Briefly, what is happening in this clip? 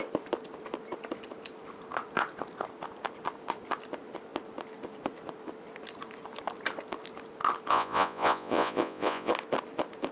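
Close-miked biting and chewing of white chalk sticks: sharp, dry crunches.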